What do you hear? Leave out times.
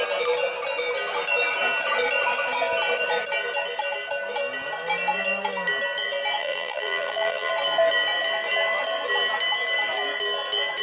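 Many cowbells clanging and ringing together on a herd of cows walking along a paved road, a dense, continuous jangle of overlapping bell tones.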